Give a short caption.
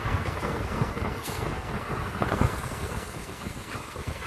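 A MEMU electric multiple-unit train running, heard from an open door: a steady rumble of wheels on rail, with a few sharp clacks as the wheels cross rail joints and points.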